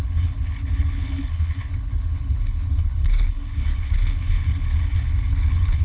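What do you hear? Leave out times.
Car engine and tyre noise heard inside the cabin of a MINI hatchback on the move.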